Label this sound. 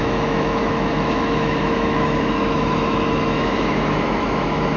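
trailer engine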